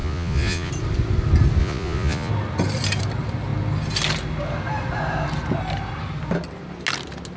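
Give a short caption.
Chopped blue crab pieces clinking against a stainless steel colander as they are handled, a few sharp clicks, with chickens clucking in the background.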